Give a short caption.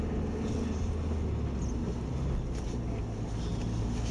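Car engine and tyre noise heard from inside a moving car, steady throughout, with the engine note stepping up and down a few times as the speed changes.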